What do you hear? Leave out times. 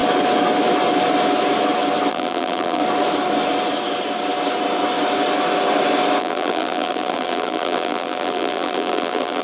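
Metal lathe running and taking a light cut, about five thousandths, on a brass workpiece.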